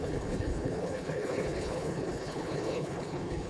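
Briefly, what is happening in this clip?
Steady, loud rumbling drone of machinery on an airport apron around a parked jet, with an uneven low rumble underneath.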